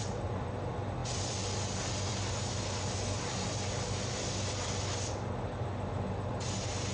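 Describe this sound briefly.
Compressed-air paint spray gun hissing as it sprays paint.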